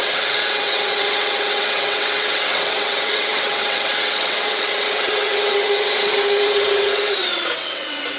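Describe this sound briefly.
Electric hand mixer running steadily with a high motor whine as its beaters whip cream.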